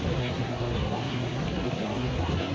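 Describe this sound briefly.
Steady low hum of electric blowers keeping inflatables up, under a busy hall din, with short high chirps and faint clicks scattered through.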